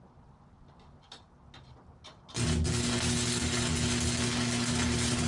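Arc welder: a few short ticks, then about two and a half seconds in the arc strikes and crackles and sputters loudly and steadily, with a low electrical hum underneath.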